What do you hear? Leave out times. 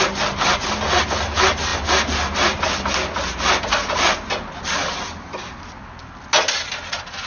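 Handsaw cutting through a plaster cornice moulding in a wooden mitre box.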